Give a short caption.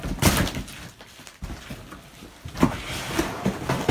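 A large cardboard box being handled and opened: irregular knocks, scrapes and rustles.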